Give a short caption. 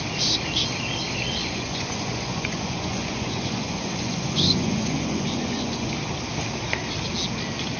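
Outdoor ambience: many short, high bird chirps over a steady high insect drone.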